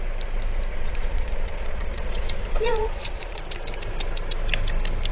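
A kitten mews once, a short wavering call about three seconds in, over a steady low hum and scattered light clicks.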